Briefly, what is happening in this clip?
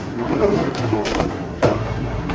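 Metal fabrication workshop noise.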